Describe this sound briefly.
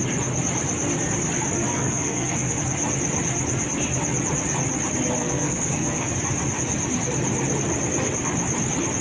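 Crickets trilling steadily, a continuous high-pitched pulsing chirr.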